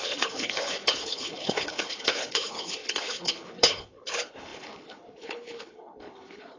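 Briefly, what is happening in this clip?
Steel spoon rapidly stirring and scraping a dry bhelpuri mix in a steel bowl: a fast, dense clatter of metal on metal.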